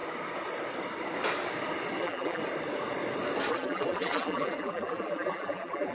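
Seoul Subway Line 9 express train running through the station at speed without stopping: a rumble of wheels on rail that builds as it passes. Sharp clicks come once early on and twice more around the middle. A steady whine sounds in the second half.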